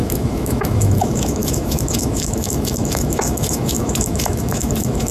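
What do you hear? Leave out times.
Sugar glider giving its soft, short clucking chirps while it eats: a handful of scattered calls.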